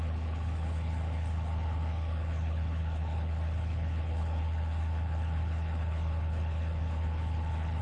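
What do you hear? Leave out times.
A machine running with a steady low drone.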